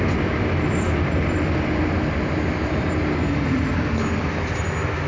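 Steady engine and road rumble heard from inside a wildland fire crew carrier truck as it rolls slowly along.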